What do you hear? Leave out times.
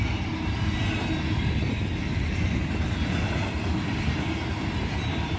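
Intermodal freight cars, double-stack container and trailer flatcars, rolling steadily past on the rails: a continuous low rumble of wheels on track with a faint high wheel squeal above it.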